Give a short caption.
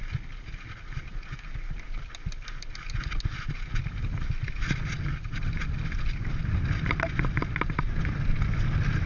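Mountain bike ridden along a dirt singletrack, heard from on the bike: a steady rumble of tyres on dirt and air over the microphone.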